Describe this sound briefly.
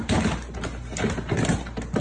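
Plastic baby walker clattering and rattling in bursts of rapid clicks as a baby moves it about on a wooden floor and handles its tray toys.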